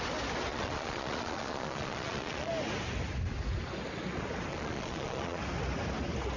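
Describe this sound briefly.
Small waves breaking and washing up on a sandy beach.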